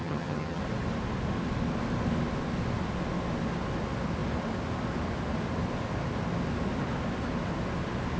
Soundscapes > Urban
AMBNaut-Summer Fort Morgan Ferry Stern Engines Afternoon QCF Gulf Shores Alabama Zoom H1n
Near the stern of the ferry between Dauphin Island and Fort Morgan, Alabama. Summer late afternoon, engines, seagulls, wind.
ferry, engine, ship, diesel, field-recording